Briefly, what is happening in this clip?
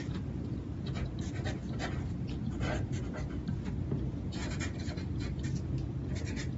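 A pen writing on a sheet of paper: faint, quick scratching strokes in short runs with brief pauses between words.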